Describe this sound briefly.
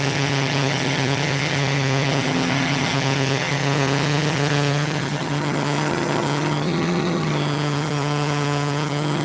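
Engine of an RC model biplane running loud and close from on board the airframe.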